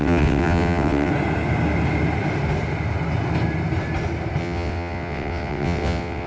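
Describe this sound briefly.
Toyama Chiho Railway 17480-series electric train pulling away from a station.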